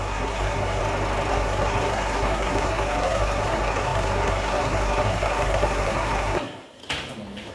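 A cinema film projector running with a steady mechanical whirr and clatter, which cuts off suddenly about six and a half seconds in.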